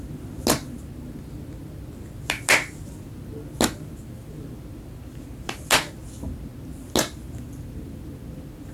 Sound effects > Objects / House appliances
OBJWrite-Samsung Galaxy Smartphone Dry Erase Marker, Cap Top, Open, Close Nicholas Judy TDC
A dry erase marker cap top opening and closing.